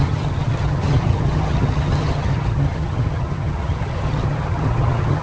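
Deep, steady rumble of a jet airliner's engines, mixed with wind buffeting the microphone.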